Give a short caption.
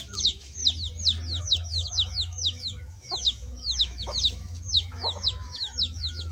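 Young backyard chickens vocalizing.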